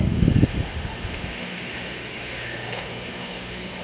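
Sheets of paper being flipped over close to the microphone, a loud rustling flap in the first second, then only a steady, quieter background hum.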